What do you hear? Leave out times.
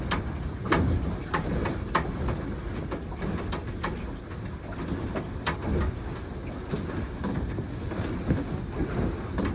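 A sailboat heeled over in strong wind: wind buffeting the microphone, with water rushing and irregularly slapping and splashing against the hull.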